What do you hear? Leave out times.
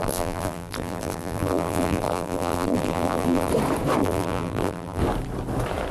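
Nylon webbing straps of a canoe barrel harness being pulled tight through their buckles: irregular rustling, scraping and clicking of straps, buckles and the nylon pouch against the plastic barrel.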